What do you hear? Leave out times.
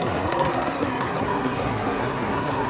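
Steady background noise of a large indoor velodrome, with indistinct voices and a constant high hum.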